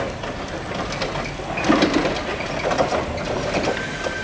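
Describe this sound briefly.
BT Reflex RRE-140 electric reach truck driving: a steady high whine from the electric drive.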